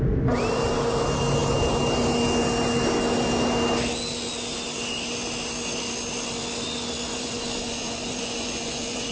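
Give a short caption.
Circular saw with a diamond blade cutting asphalt.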